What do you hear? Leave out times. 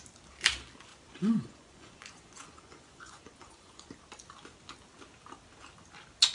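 Close-miked chewing and biting of a crispy fried taco shell, with irregular sharp crunches and wet mouth sounds.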